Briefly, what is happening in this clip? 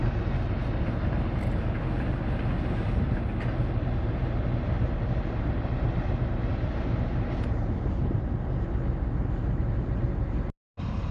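Heavy diesel engine of a crawler excavator running steadily at close range, a deep, even drone.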